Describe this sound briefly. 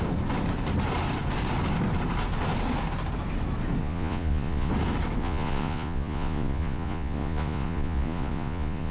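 Interior running sound of a 1995 Nissan Diesel RM route bus.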